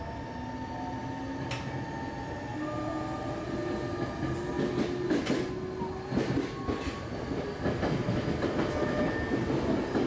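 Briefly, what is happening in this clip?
Tokyo Metro 03 series chopper-controlled subway car pulling away and accelerating, heard from inside the car: the traction motors and gears whine in several tones that rise slowly in pitch with speed. Beneath them the running rumble grows louder, with sharp clicks from the wheels crossing rail joints.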